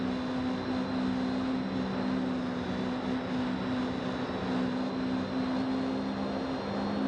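A quadcopter's electric motors and propellers running in flight, recorded from its own onboard camera: two steady low hums and a faint high whine over a steady hiss, the hums stepping slightly in pitch near the end as the motor speeds change.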